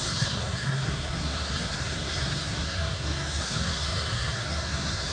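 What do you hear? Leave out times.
Air ambulance helicopter running on the ground with its main rotor turning: a steady turbine whine over the continuous rush of the rotor.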